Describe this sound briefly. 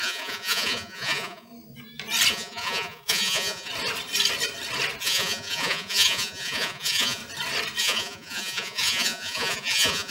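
Steel machete blade, forged from a leaf spring, stroked back and forth across a sharpening stone held in a vise.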